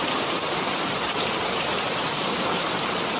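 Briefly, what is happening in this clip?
Steady, even hiss like falling rain, unchanging throughout.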